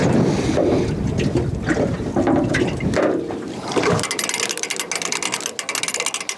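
Low wind rumble with a few knocks, then from about four seconds in a rapid, even run of ratchet clicks lasting about two seconds as the longline is wound in on a hand reel.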